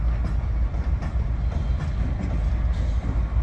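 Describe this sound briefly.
A multi-unit consist of Norfolk Southern diesel-electric locomotives rolling past close by, with a steady low engine and wheel rumble and a few faint clicks from the wheels on the rails.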